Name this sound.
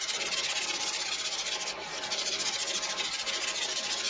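sandpaper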